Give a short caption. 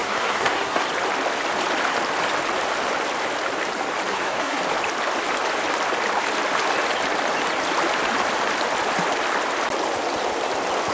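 Shallow stream running fast over a stony bed: a steady, even rush of water.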